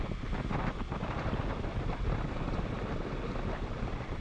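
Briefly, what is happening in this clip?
Wind rushing hard over the camera microphone on a moving motorcycle.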